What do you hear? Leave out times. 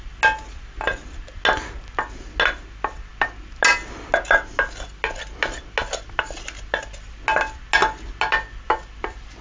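A spoon knocking and scraping against the inside of a stainless steel pot, many irregular sharp clinks with a short metallic ring, as melted chocolate is scraped out into a glass bowl.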